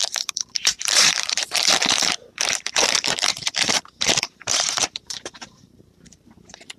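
Crinkling and rustling of a foil trading-card pack wrapper and cards being handled, in a run of short bursts that stops about five seconds in.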